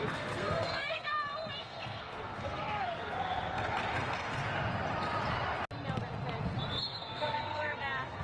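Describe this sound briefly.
Indoor basketball game: a ball bouncing on the hardwood court and sneakers squeaking in short bursts, over the chatter of players and spectators, all echoing in a large gym.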